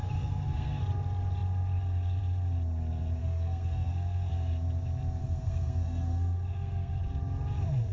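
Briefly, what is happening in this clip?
Jet ski engine running steadily at speed.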